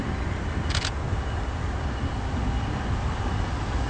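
Steady low outdoor rumble, with a short burst of rapid camera-shutter clicks about a second in.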